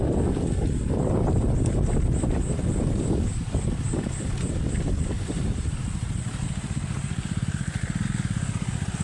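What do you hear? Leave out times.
Motorcycle engine running while riding, with wind and road noise.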